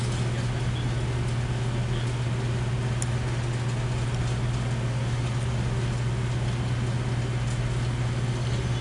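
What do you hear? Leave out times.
A steady low hum, like a motor running, unchanging throughout, with faint background noise and scattered light ticks over it.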